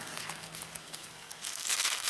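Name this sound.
crow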